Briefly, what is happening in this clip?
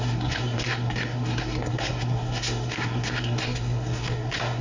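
A deck of tarot cards being shuffled by hand.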